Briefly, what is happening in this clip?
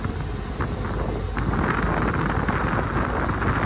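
A passenger ferry under way, heard from its open deck: a steady low engine rumble under wind on the microphone and rushing water.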